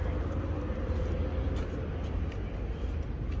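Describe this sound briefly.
Steady low rumble of outdoor street ambience with a faint steady hum, and a few light handling ticks.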